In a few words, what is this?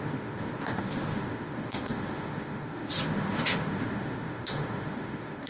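laptop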